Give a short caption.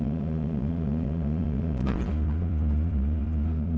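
Diesel excavator engine running steadily, heard from inside the cab, its note rising and falling as the hydraulics take load while the boom and thumb work.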